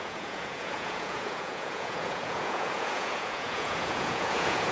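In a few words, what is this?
ocean waves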